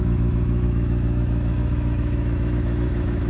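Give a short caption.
2010 Honda CBR600RR's 600 cc inline-four idling steadily through an Akrapovic exhaust.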